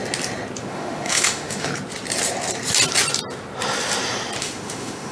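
Foil wrapper of a baseball card pack being opened and crinkled by hand, faint rustling with short crackles about one and a half seconds in and again about three seconds in.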